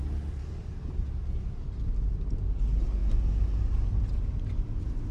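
Car driving slowly, heard from inside the cabin: a steady low engine and road rumble.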